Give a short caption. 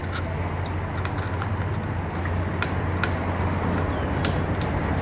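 Scattered small clicks and scratches of a screwdriver working at the brake light switch and its wiring under a motorcycle's front brake lever, over a steady low hum.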